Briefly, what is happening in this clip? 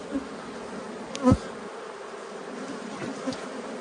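Honeybees humming steadily from an open Langstroth hive, the drone of many wingbeats.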